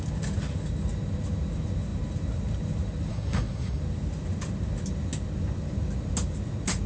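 Airliner jet engines running, heard from inside the passenger cabin as a steady low rumble with a faint steady hum, before takeoff. A few sharp clicks stand out about three and a half and six and a half seconds in.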